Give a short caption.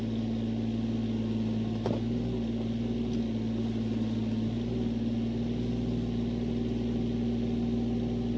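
Husqvarna 562xp two-stroke chainsaw engine running steadily at high speed, its pitch dipping slightly now and then, with a few faint knocks.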